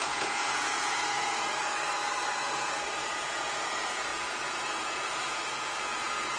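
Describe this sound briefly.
Le Compact hand-held hair dryer blowing steadily, with a faint whine over its rush of air, while hair is blow-dried through a vented brush.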